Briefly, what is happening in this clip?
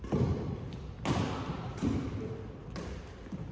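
Badminton rally.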